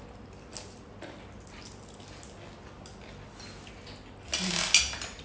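Wet mouth sounds of people eating: soft smacks and small clicks, then a loud slurp lasting about half a second, starting about four and a half seconds in, with a short hum and a sharp click near its end.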